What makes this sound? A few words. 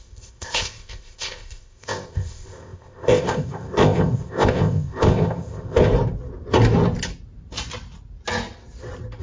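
rubbing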